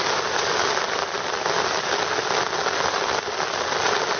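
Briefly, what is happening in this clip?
Steady rain falling on wet pavement and splashing into standing water along the curb.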